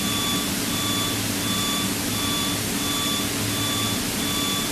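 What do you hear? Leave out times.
Cockpit noise of a Piper PA-32 single-engine light aircraft in flight: the piston engine and propeller drone steadily, with a constant thin high-pitched whine over it.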